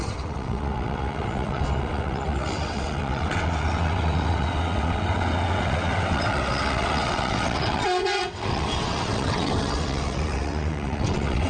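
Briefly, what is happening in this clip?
Steady interstate traffic, heavy trucks passing with tyre and engine noise.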